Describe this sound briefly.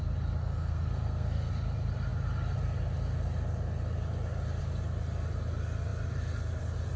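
Diesel locomotives of a double-stack freight train approaching.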